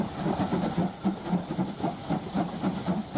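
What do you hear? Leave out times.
Two steam locomotives, SR Q class 0-6-0 No. 30541 leading BR Standard Class 5 4-6-0 No. 73156, working a passenger train away with a rhythmic chuffing from their exhausts and a steady hiss of steam.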